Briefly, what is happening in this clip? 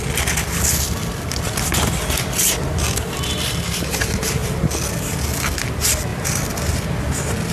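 Scissors snipping through paper in short cuts at irregular intervals, with the paper rustling as it is turned.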